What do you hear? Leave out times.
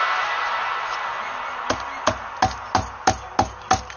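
A fading wash of sound dies away.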